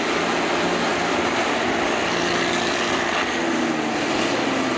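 Engines of several John Deere combines running hard as the machines push against each other, a steady mechanical drone with the engine pitch drifting slowly up and down.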